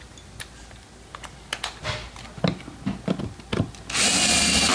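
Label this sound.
power screwdriver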